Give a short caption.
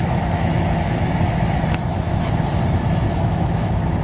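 Car engine idling steadily, heard from inside the cabin.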